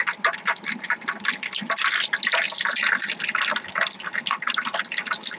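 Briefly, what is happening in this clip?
Oil in a frying pan on a portable gas stove heating up and starting to sizzle and crackle.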